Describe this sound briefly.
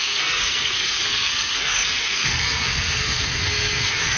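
A few faint knocks.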